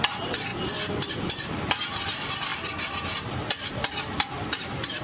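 Steel spatula striking and scraping a large flat iron griddle (tawa) while chopping and stirring a frying egg mixture. Sharp irregular clanks come about two a second over a steady sizzle.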